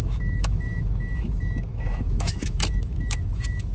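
Car cabin noise while driving: a steady low rumble of road and engine, with a short beep repeating about two to three times a second. Several sharp clicks and rattles come in the second half.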